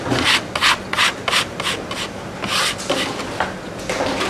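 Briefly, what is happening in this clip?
Youtiao dough being worked by hand on a wooden board.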